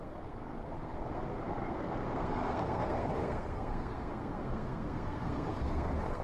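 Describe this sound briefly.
A vehicle passing by.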